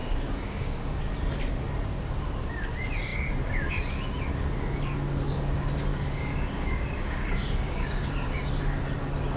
Klagenfurt am Wörthersee, Österreich - Backyard, Garden Sounds
saturday morning, cars, gardening noises, urban suburb, family home